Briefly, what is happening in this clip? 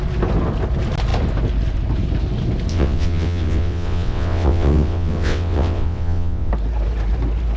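Steady wind rumble on the microphone, with scattered knocks, taps and rattles as a fishing net full of small fish and plastic floats is hauled and shaken into a fibreglass boat.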